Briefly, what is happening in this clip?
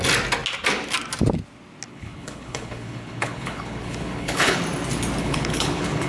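Keys jangling and clicking at an apartment door, with the knocks of the lock and handle being worked and the door opening.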